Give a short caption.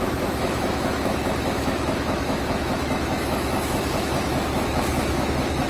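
Flexo printer folder gluer for corrugated boxes running in production, a loud, fast, even mechanical clatter.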